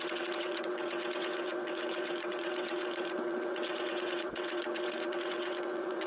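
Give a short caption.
Electric sewing machine running steadily, sewing through fabric and bias tape: rapid needle clatter over a steady motor hum.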